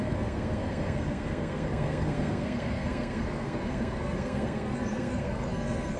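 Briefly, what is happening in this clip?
Steady low road and engine noise heard inside a car creeping along in slow traffic.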